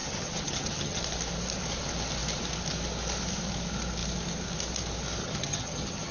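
HO scale model freight train rolling past on the layout track: a faint steady low hum with scattered light clicks and crackles.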